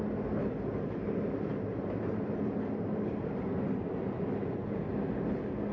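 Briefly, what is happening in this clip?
Freight train of tank cars rolling past, wheels clacking steadily over the rails.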